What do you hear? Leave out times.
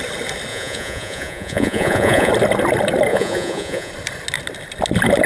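A scuba diver's regulator underwater.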